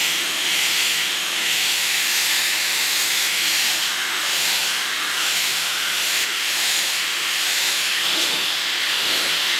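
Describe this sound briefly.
Angle grinder with an abrasive disc sanding the surface of steel square tubing.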